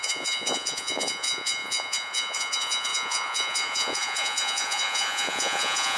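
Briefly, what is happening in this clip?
Level-crossing warning bells ringing rapidly and steadily as the barriers come down.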